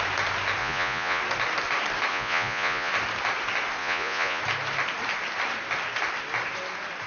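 Large audience applauding, with the clapping thinning and fading away near the end.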